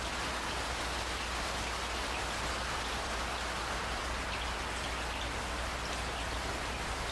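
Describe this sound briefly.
Steady rain falling.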